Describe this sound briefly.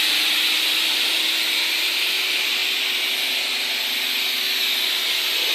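Gravity-cup spray gun hissing steadily as it sprays clear coat onto a car body.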